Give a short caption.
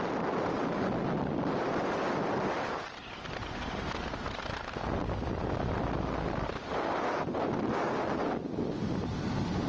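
Wind rushing over the microphone of a motorcycle riding at speed.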